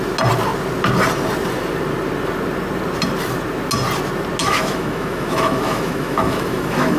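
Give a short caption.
Black slotted spatula scraping and knocking around a nonstick frying pan while scrambling a plant-based egg substitute, over a steady low sizzle.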